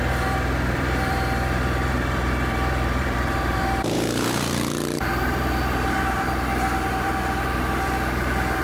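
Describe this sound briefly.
Kubota L3901 tractor's three-cylinder diesel engine running steadily under load while it works the front loader.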